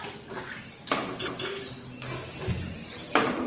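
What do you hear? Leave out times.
Hands swishing and splashing in a little water in a ceramic plate, with a few sharper knocks scattered through.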